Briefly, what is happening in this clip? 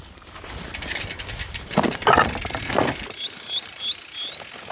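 Bicycle freewheel hub ticking in a quick run of clicks as the loaded bike is rolled by hand, among knocks and rattles from the bike being handled.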